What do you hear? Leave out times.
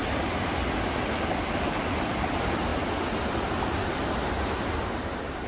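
Steady, loud rush of white-water rapids on the Niagara River, fast-flowing water tumbling over rock ledges.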